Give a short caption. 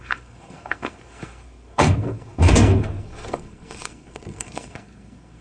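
A door being handled.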